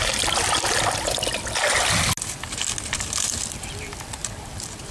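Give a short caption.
Water trickling and splashing in a basin of freshly caught small fish, with scattered small clicks.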